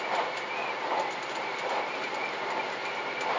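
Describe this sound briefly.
JR Shikoku 2000-series diesel express train running, heard from inside the car.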